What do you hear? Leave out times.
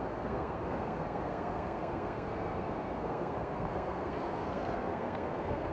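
Steady distant roar of a taxiing Boeing 767's jet engines at low power.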